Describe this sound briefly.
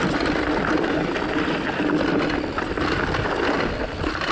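Rockrider mountain bike riding a trail: tyres rolling and crunching over gravel and rock, with irregular clatter from the bike and wind rumbling on the microphone.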